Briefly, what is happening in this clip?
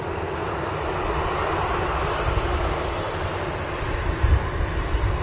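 Boeing 737-800's CFM56-7B jet engines running at low power as the airliner taxis, a steady rush of engine noise.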